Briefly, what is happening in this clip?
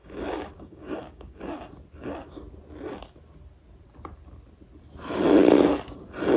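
Close-up chewing of a mouthful of dry cornstarch.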